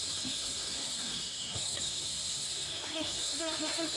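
Steady high-pitched insect chorus that dips and swells every second or so, with a few faint clicks over it.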